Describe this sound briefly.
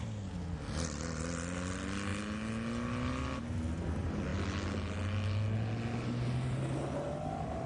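Historic racing cars accelerating hard away one after another, each engine revving up through the gears with clear drops in pitch at each gear change.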